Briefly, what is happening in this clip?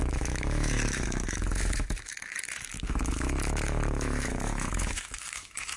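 Musique concrète built from close-miked crunching and crumpling sounds over a deep low rumble.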